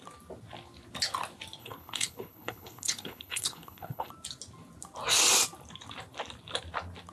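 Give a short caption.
A person eating Rosé Buldak spicy instant noodles: wet chewing and small mouth clicks.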